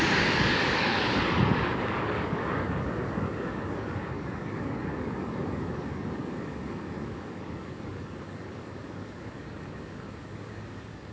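Wind noise on the microphone over the wash of surf, a steady low haze that slowly grows quieter.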